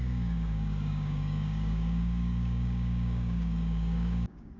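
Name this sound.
car engine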